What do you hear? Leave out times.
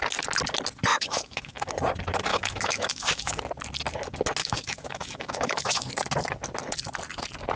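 Close-miked chewing and mouth smacking of someone eating sauced fried chicken and stir-fried noodles by hand: a dense, uneven run of wet smacks and clicks.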